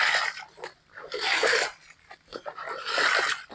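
A person breathing heavily close to the microphone, a loud breath about every second and a half, with a brief low thump at the very start.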